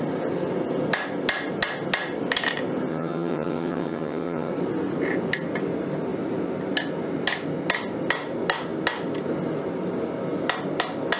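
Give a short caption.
Hand hammer striking red-hot file steel on an anvil, forging a blade, in quick runs of blows separated by short pauses. A steady rushing noise runs underneath.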